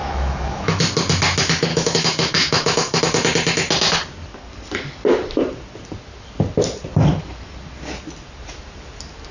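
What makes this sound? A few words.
hand tools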